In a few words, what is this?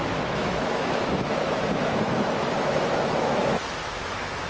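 wind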